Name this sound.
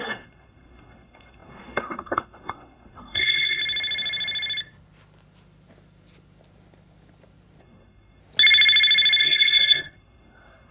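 telephone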